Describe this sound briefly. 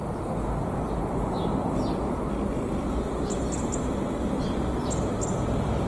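Irish Rail Mark 4 intercity train with its 201 class diesel locomotive approaching, a low rumble slowly growing louder. Small birds chirp in short high bursts over it several times.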